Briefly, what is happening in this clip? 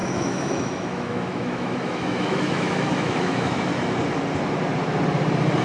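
GO Transit bilevel coaches and an MP40PH-3C diesel-electric locomotive rolling past slowly as the train pulls out, with a steady squeal of the wheels on the rails.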